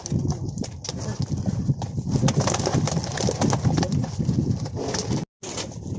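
Live fish flapping and slapping inside a cast net on a plastic tarpaulin, a dense, irregular run of slaps and rustles. The sound cuts out for a moment near the end.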